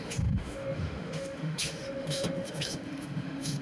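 A few faint, scattered clicks and light knocks from bricks and a straight edge being handled, with a quiet steady hum underneath.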